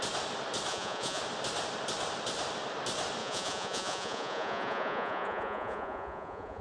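A 3D-printed CZ Scorpion 9mm carbine firing a string of about ten quick shots, a little over two a second, its first test-firing with the gun cycling on every shot. The shots echo in an indoor range, and the ringing dies away over about two seconds after the last shot.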